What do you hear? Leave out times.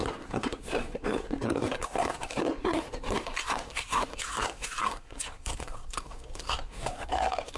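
Hard ice cubes coated in green powder being crunched and chewed close to the microphone, bite after bite with a rapid, dense crackle throughout.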